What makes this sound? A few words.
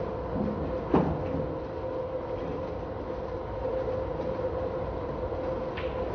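mechanical hum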